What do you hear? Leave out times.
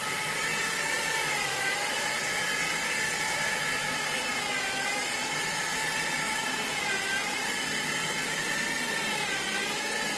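A vacuum motor, as on a carpet or upholstery cleaning machine, running with a steady whine.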